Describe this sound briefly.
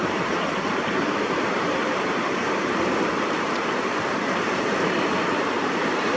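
Fast whitewater river rapids rushing steadily.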